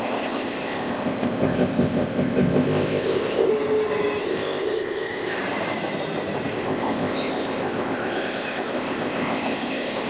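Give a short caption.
Double-stack intermodal freight train's well cars rolling past, a loud, steady rumble and rattle of steel wheels on rail, with a faint wheel squeal now and then.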